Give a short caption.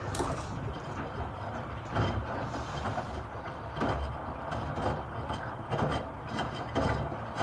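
Miele W2573 front-loading washing machine drum tumbling wet microfiber cloths: irregular soft thuds as the cloths fall, with rubbing and swishing against the drum.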